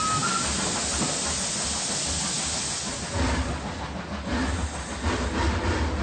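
Steam train sounds: a steady whistle tone ends about half a second in, over a hiss of steam. Past the halfway point the hiss gives way to a rhythmic low rumble and clatter of the train running on the rails.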